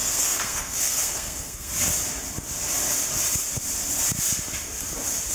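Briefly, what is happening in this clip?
Rustling and rubbing handling noise from a hand-carried camera moving through a cave.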